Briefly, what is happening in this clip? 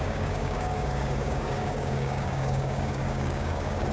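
A helicopter running: a steady noise with a low hum underneath.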